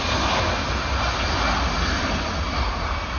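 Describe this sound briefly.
Twin-engine jet airliner at takeoff power on its roll down the runway: a steady jet roar with a faint high whine, slowly fading as it moves away.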